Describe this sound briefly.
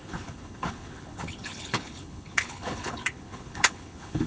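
Metal camping-stove gear and gas cans handled on a wooden counter: scattered clicks and knocks as parts are fitted and set down.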